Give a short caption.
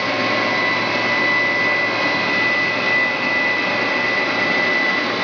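Steady, loud machinery noise from a grinding-ball production line: a continuous hiss with a constant high whine running through it.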